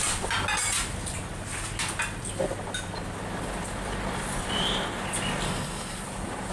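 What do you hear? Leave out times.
Chopsticks tapping and clinking against small ceramic rice bowls and plates during a meal.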